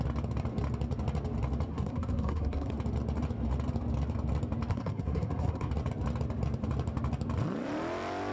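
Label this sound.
car engine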